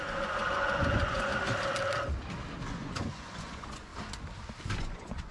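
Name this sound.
jigging machine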